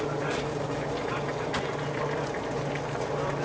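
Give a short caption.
Broth simmering in a frying pan over a steady low hum, with a few light rustles and soft clicks as cabbage and sliced mushrooms are set into the pan.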